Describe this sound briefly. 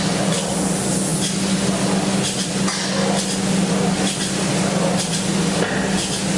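Plural-component spray gun, fed by a Graco E-XP2 proportioner, spraying a two-part coating in a steady hiss over a steady low hum.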